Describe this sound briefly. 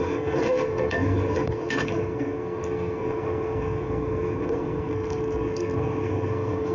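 Steel ladle stirring agar-agar and coconut milk in an aluminium pot, scraping along the pot with now and then a sharp click of the ladle against the metal. A steady hum runs underneath.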